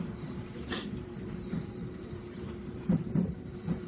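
Seoul Metro Line 1 train's Mitsubishi GTO-VVVF traction inverter giving a steady hum as the train brakes slowly into a station, over running-gear rumble. A brief hiss about a second in, and a few knocks near the end, the loudest sounds.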